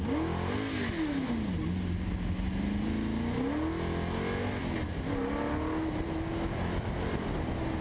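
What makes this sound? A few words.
car engine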